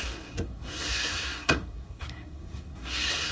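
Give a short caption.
VORON 1.5 3D printer gantry pushed back and forth by hand on its steel Y-axis shafts, its linear bearings sliding with a rasping hiss.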